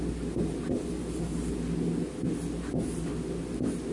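Dry-erase marker writing on a whiteboard: about six short, separate strokes and taps of the felt tip as characters are drawn, over a low steady hum.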